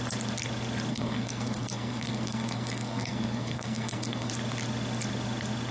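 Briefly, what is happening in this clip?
Kitten chewing and licking chunks of wet cat food off a glass plate: a steady, irregular stream of small wet clicks and smacks, over a faint low hum.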